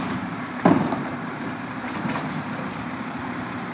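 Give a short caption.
Automated side-loader garbage truck working its lift arm to tip a cart, engine running loud with a few sharp knocks.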